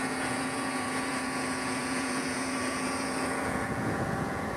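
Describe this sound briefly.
Sany crane's engine and air-conditioning compressor running steadily: a continuous machine hum with several held tones.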